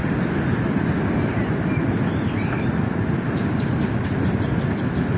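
Steady low outdoor rumble, with a quick run of short, high, falling chirps in the middle.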